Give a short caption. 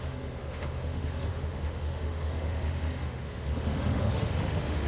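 British Railways Class 205 'Thumper' diesel-electric multiple unit pulling past, its English Electric four-cylinder diesel engine running under power.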